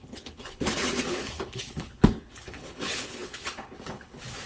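A cardboard shipping box being opened by hand: packing tape along the lid seam cut and pulled and the cardboard flaps scraped and handled, in irregular rustles, with one sharp knock about two seconds in.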